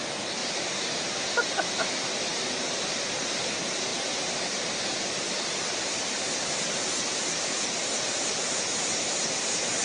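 Steady outdoor background hiss, with a high insect drone growing a little stronger toward the end. Three quick, short chirps sound close together about one and a half seconds in.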